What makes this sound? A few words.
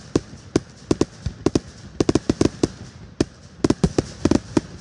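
fireworks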